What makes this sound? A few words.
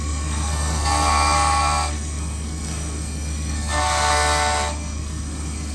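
CNC milling machine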